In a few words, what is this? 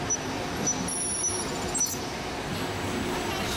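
ride vehicle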